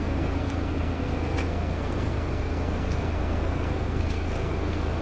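A steady low mechanical hum over an even rush of background noise, with a few faint ticks.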